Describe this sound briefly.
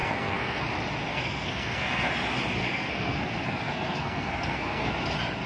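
Loud, steady rumble and hiss of passing vehicle traffic, with no distinct separate events.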